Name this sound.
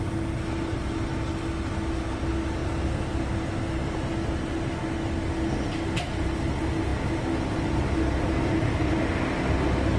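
diesel railcar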